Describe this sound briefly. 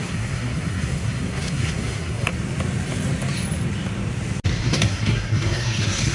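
Street food stall ambience.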